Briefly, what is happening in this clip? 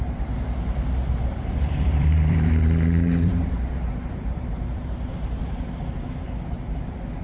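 A vehicle engine running.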